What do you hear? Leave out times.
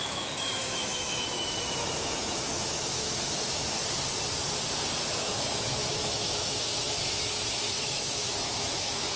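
Turbofan engines of a twin-engine jet airliner running on the ground.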